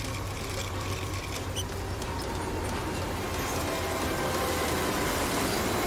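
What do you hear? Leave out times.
Passenger train approaching along the track, a low rumble that grows steadily louder as it draws near and passes.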